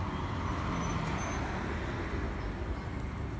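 Road traffic: a vehicle passing, its tyre and engine noise swelling over the first couple of seconds and easing off, over a steady background of traffic.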